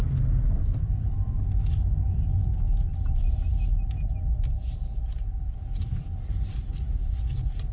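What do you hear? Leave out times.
Honda Fit e:HEV hybrid car cruising at a steady speed: a constant low road and tyre rumble.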